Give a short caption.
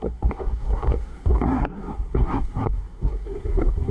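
Heavy rumble of wind and handling noise on a camera microphone carried on the move, broken by irregular knocks.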